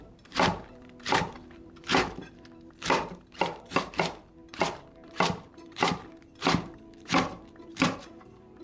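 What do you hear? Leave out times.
Chef's knife slicing inner napa cabbage leaves on a wooden cutting board.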